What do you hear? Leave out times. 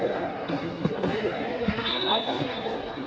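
A basketball bouncing a few times on an indoor court, each bounce echoing in a metal-walled hall, over the chatter of players and spectators.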